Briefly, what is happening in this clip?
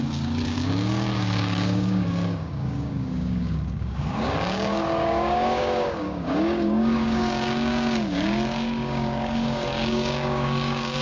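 Formula Offroad buggy's race engine revving hard under full throttle. The pitch drops and climbs back several times as the throttle is lifted and reapplied.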